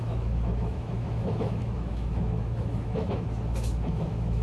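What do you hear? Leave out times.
Enshu Railway 2000 series electric train running along the track, heard from inside at the front: a steady low rumble and hum with scattered short clicks from the wheels and running gear.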